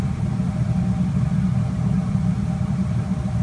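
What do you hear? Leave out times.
Steady low hum of aquarium equipment running, with a faint higher tone held above it.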